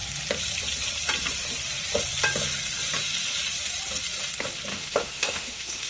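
Onions and tomato sizzling in oil in an electric cooker's metal pot while a wooden spatula stirs them, with frequent short scrapes and knocks of the spatula against the pot.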